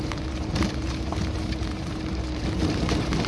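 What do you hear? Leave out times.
Vehicle engine running and the body rattling and knocking over a bumpy dirt track, heard from inside the cabin.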